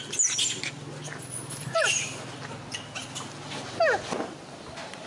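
Macaque calls: two short, loud squeals that fall steeply in pitch, about two seconds apart, with faint high chirps early on.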